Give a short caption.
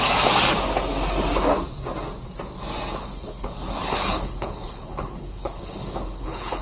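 Self-service car wash pressure wand spraying water onto the car, heard from inside the cabin.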